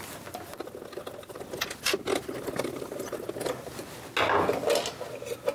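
Screwdriver turning screws out of a drill press's plastic front switch housing: a fine, dense scratchy clicking as the screws back out. Then a couple of louder knocks from the loosened plastic parts about four and a half seconds in.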